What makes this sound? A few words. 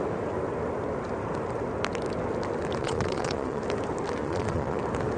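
wind and rain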